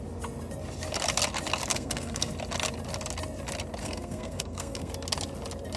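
Paper bag and wrapper crinkling and crackling in the hands as a samosa is taken out, with dense irregular crackles for a few seconds from about half a second in.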